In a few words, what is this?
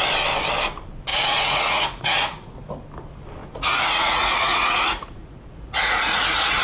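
spray can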